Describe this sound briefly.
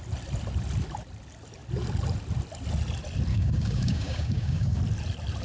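A hooked fish being dragged out of the shallows and flopping on a muddy bank, with a few sharp thumps among uneven rumbling wind on the microphone.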